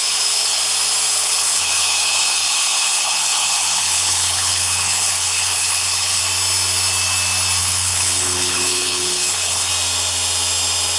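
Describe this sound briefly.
A few light clicks and taps.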